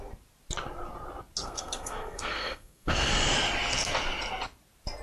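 Light typing and clicking on a laptop keyboard and touchpad, with a long breath into a headset microphone about halfway through.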